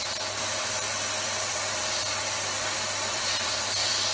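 Dyson DC39 canister vacuum cleaner running with a steady whir and rush of air, a palm held over the end of its hose to test the suction. The suction is weak: the machine is not performing as it should.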